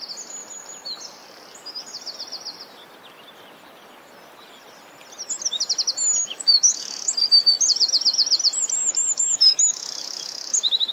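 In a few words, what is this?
bird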